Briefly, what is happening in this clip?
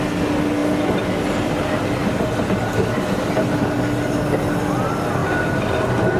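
Blackpool Centenary-class tram no. 648 running past at close range on street track: the rumble of its wheels on the rails.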